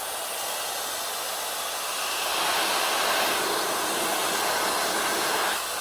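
Jellyfish handheld pet dryer running: a steady rush of air from its fan, louder from about two and a half seconds in and dropping back down near the end.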